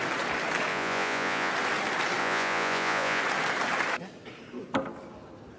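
Audience applauding in a dense, steady patter that cuts off abruptly a little after three and a half seconds in, followed about a second later by a single sharp click.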